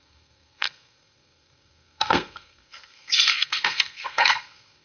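Handling noise on a tabletop: a single click, a sharp knock a little after two seconds in, then a short rustling scrape with a few more clicks.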